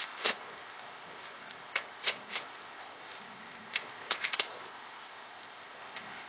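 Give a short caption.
Irregular metal clicks and clinks of a lug wrench and socket on a car wheel's lug nuts as the wheel is fitted and the nuts are run down by hand.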